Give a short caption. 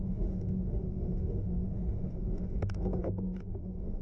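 Loud steady rumble of wind and rolling tyres from a camera riding on a cyclocross bike over rough ground, with frequent rattling clicks from the bike. One sharper knock comes late on, after which the rumble briefly drops.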